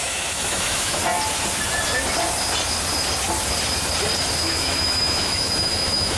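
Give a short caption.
Passenger train passing close at speed.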